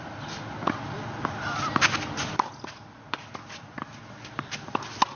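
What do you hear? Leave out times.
Tennis rally.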